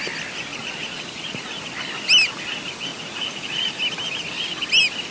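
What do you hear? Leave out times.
Tideland ambience: a dense chorus of many birds calling in quick, overlapping bursts.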